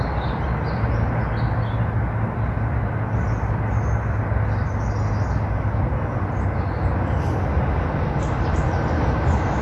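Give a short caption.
Small birds chirping in short, scattered calls throughout, over a steady low rumble and hiss.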